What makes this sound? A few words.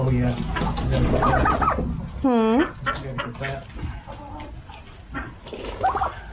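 goat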